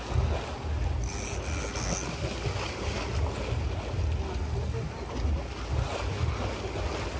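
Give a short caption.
Wind buffeting the microphone on a fishing boat at sea, over a steady low rumble and the wash of waves against the hull.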